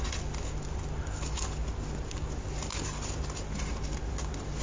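Crochet hook and yarn working single crochet stitches through the holes along the edge of a bag's inner form: irregular light clicks and scratches, several a second, over a steady low hum.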